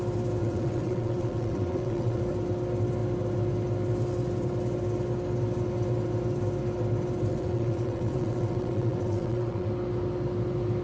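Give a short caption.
Wood lathe running at a steady speed, a constant machine hum with several unchanging tones, while the spinning pen blank is sanded and finished by hand.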